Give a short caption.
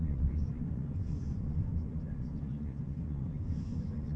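Car driving along a country road, heard from inside: a steady low rumble of engine and road noise.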